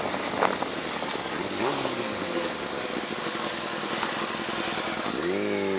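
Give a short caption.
Yamaha R6 sport bike's inline-four engine running under way, its pitch climbing and falling as the bike speeds up and slows, over a steady rush of wind and road noise.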